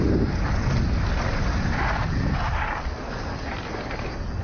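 Wind rushing over an action camera's microphone as a mountain bike rolls fast down a dirt trail, with tyre noise on the dirt and scattered small knocks and rattles from the bike.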